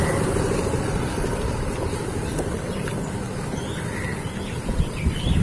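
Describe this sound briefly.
Outdoor roadside ambience on foot: a steady high insect drone over low background rumble.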